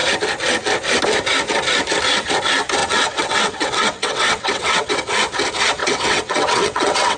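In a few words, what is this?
scraping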